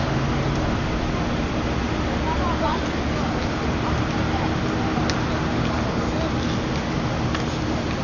Outside Bodega, Corner of Rockaway Avenue & Sumpter Street, Ocean Hill, Brooklyn, NY, USA - B.E.E.S. - MaD Community Exploration Soundwalk 1
Anthrophonic soundscape outside corner bodega, near the oldest school public school building in Brooklyn, NY, which houses the new Brooklyn Environmental Exploration School. Captured during a Making a Difference workshop, facilitated by Community Works, which models tools for connecting students to communities. 6 minutes, 12 sec. Metallic sound at 115 sec. in is the door of the bodega.